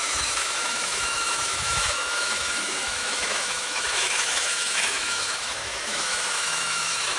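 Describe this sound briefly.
Electric belt sander running against weathered painted wood, knocking off chipped paint before repainting.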